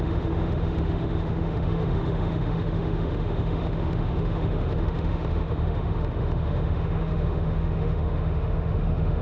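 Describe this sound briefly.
Class 50 diesel locomotive's English Electric 16-cylinder engine running at a steady, even note as the locomotive hauls a train of coaches slowly past.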